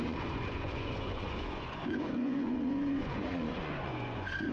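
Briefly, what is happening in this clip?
Enduro dirt bike engine ridden hard.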